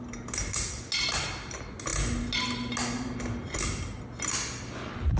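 Irregular sharp clicks and taps, about a dozen, some ringing briefly, over a faint low hum that comes and goes. A heavier thump comes near the end.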